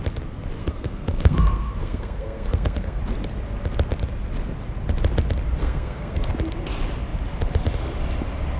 Realejo-San Matias, Granada, Granada, Spain - Soundwalk from Alhambra
I was walking down the street from Alhambra, microphones attached to the backpack. Unfortunately the zipper of bag was clicking while walking. In the beginning you can hear the water streaming down the small channels both side of street.
11 December 2015